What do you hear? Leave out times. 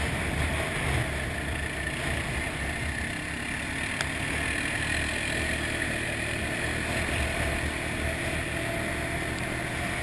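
ATV engine running steadily while riding along a gravel trail, mixed with a rush of wind on the microphone.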